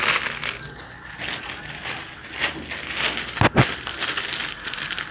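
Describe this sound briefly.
Clear plastic bag crinkling as it is handled.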